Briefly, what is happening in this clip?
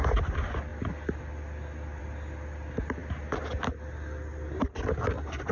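CNC mill spindle driven by a 3.7 kW motor on a VFD, turning very slowly under closed-loop control with a steady hum and a faint steady whine.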